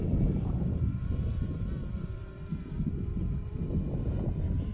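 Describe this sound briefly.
Quadcopter drone's propellers whining in the air, their pitch drifting up and down as it manoeuvres, over heavy wind rumble on the microphone.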